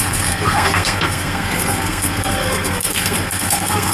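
Scattered light clicks and papery crackles of garlic cloves being peeled by hand.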